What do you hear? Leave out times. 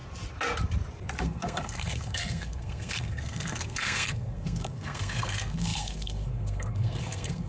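Water poured from a bucket onto a concrete base and trickling, amid scattered scrapes and knocks from a shovel in a sand pile and cement mortar work.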